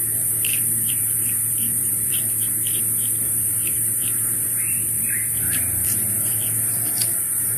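A steady low hum and high hiss under faint small clicks every few tenths of a second: a baby vervet monkey biting and chewing fresh grass stems.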